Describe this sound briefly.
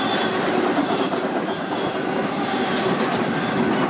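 Fast BNSF intermodal freight train of trailer-on-flatcar cars passing close by. It gives a loud, steady rumble with a rhythmic clickety-clack of wheels over rail joints, and a steady tone runs under the clatter.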